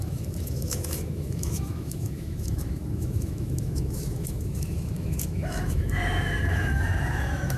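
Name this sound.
rooster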